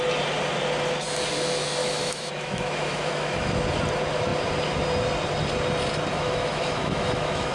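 ÖBB class 1144 electric locomotive running past at low speed on a shunting move, with a steady electric hum.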